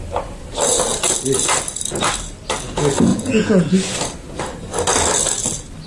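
Close-miked eating sounds: chewing and smacking of rice and stew eaten by hand, with a run of sharp clicks and crackles as fingers work the food on china plates.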